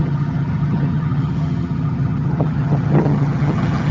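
A steady low machine hum, like an engine or motor running, with a few sharp clicks and taps over it, the loudest about three seconds in.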